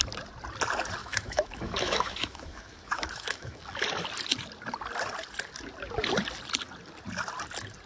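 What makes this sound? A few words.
kayak paddle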